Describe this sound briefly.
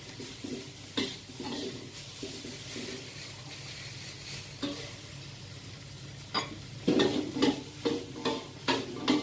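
Metal spatula scraping and clanking against a wok as noodles are stir-fried.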